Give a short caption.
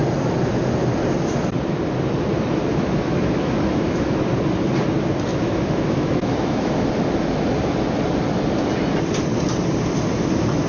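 Steady airliner cabin noise from a window seat: jet engines and rushing airflow, even and unbroken as the plane descends through cloud.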